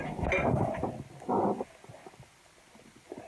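Close-up handling noise with one sharp click about half a second in, then a short muffled burst near the middle: a chocolate heart being bitten into and chewed right by the microphone.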